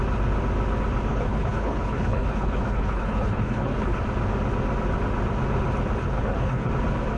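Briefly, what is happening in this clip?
Train running slowly along the track, heard from the front of the train: a steady low rumble with a constant motor hum.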